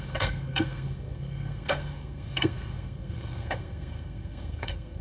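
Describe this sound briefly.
Sharp metallic clicks and knocks, mostly in pairs, as the hand lever of a bench wood-mortising machine is worked up and down.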